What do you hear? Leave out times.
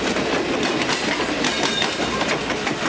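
Vintage passenger coaches of a steam excursion train rolling past close by: a steady rumble of wheels on rail with repeated clickety-clack over the rail joints.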